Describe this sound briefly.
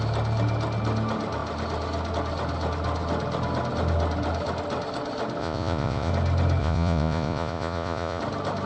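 Delzer small single-cylinder petrol engine running steadily and driving a homemade generator by belt.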